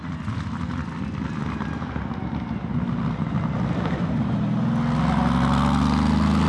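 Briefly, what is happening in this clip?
Aston Martin Vantage GT3 race car's 4.0-litre twin-turbo V8 accelerating, growing steadily louder as it approaches.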